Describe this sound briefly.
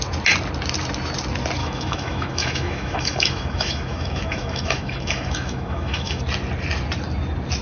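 Close-up eating sounds of two people eating masala chaap curry and naan by hand: chewing, wet mouth clicks, naan being torn and fingers squishing in the thick gravy, over a low steady hum.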